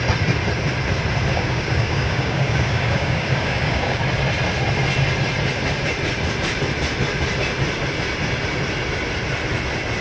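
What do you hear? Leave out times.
Freight train wagons (tank cars, gondolas and hopper cars) rolling past, a loud, steady rumble of steel wheels on the rails.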